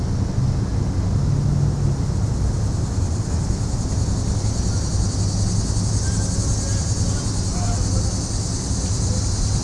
Sound effects > Natural elements and explosions
Summer trees grant 8312025
Trees at main library Columbus Ohio. Summertime. I recorded on zoom h1 essential